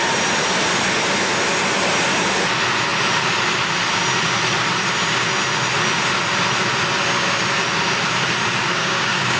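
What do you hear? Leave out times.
A-10 Thunderbolt II's twin TF34 turbofan engines running on the ground.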